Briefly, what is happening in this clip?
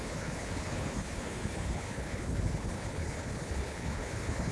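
Surf breaking and washing through shallow water close by: a steady, loud rush of white water that swells and eases slowly.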